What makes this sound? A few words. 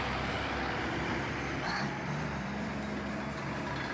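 truck traffic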